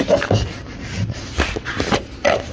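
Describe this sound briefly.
Hands handling a plastic tub of cleaning tablets: scrapes and rubbing.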